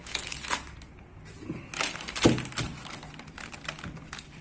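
Plastic anti-static bag crinkling under a motherboard as it is handled and turned over on it, in two bouts of rustling, with a single knock about two and a half seconds in that is the loudest sound.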